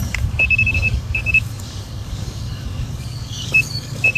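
Metal-detecting pinpointer probe beeping a steady high tone in short stretches as it is worked around a dig hole, then holding the tone near the end: the sign of metal close to its tip.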